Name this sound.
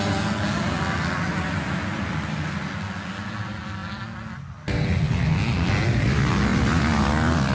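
motocross bike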